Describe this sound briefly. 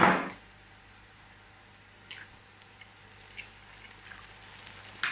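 A hen's egg being cracked on a nonstick frying pan.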